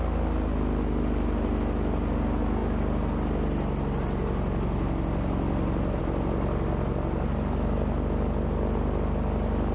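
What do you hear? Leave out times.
Airboat engine and propeller running steadily under way.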